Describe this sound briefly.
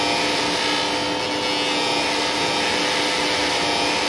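Steady electrical hum, three held tones over an even hiss, unchanging throughout.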